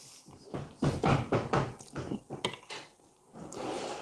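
Metal spoon clinking and scraping on a china plate while eating stew, a few short, light knocks and scrapes.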